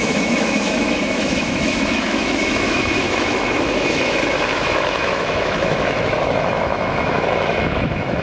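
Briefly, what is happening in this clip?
Mil Mi-2 helicopter in flight, its twin turboshaft engines whining steadily over the rotor noise.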